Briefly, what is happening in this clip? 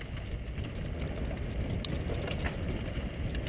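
Mountain bike riding fast down a dirt trail: a steady low rumble of tyres and bike over the rough ground.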